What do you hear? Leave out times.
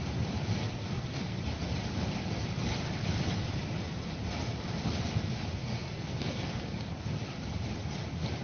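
A 71-605A (KTM-5) tramcar under way, heard from inside the passenger saloon: the steady low rumble of steel wheels on the rails with irregular clatter and rattle throughout.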